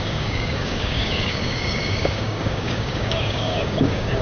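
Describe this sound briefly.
Outdoor golf-course ambience with faint, scattered bird chirps and a faint, steady high insect drone.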